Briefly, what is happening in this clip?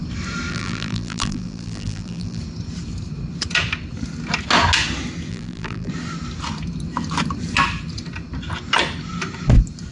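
Pliers clicking and clinking against the metal brake actuator rod seal and its housing, a few sharp knocks among them.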